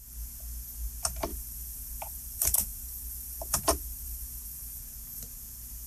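A few short, sharp plastic clicks, the loudest a quick pair about two and a half seconds in and another pair about a second later: the Porsche Cayman's instrument-cluster controls being clicked to call up the oil level measurement on the dash display.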